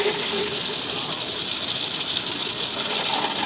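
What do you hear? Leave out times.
Automatic car wash working over the car, heard from inside the cabin: a steady rush of spray and washing equipment against the body and glass, with scattered rattling taps.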